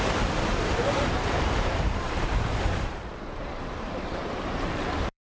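Wind buffeting the microphone outdoors: a loud, steady rushing rumble, heaviest in the low end, that eases slightly about two and a half seconds in and cuts off suddenly near the end.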